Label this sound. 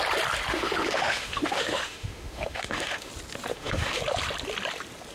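water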